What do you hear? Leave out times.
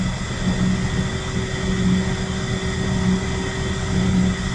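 Shinko steam turbine and its generator running loudly and steadily, a deep drone topped by several high, steady whining tones. The turbine is in the last part of its run-up to its rated 1800 RPM, spinning the generator with no load and no excitation.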